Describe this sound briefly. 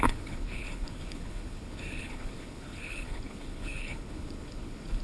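Water slapping and lapping against the side of an aluminum fishing boat over a low wind rumble.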